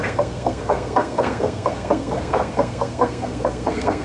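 Small plastic balance toy rocking on a hard countertop, making faint, quick, even clicks, about five a second.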